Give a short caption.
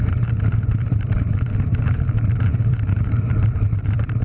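Steady low wind rumble on the camera microphone as an enduro mountain bike rolls fast down a loose scree trail, with the tyres crunching over stones and the bike clattering and rattling throughout.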